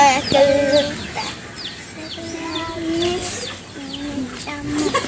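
Chickens clucking faintly, with a run of quick, high downward-sliding chirps in the first half.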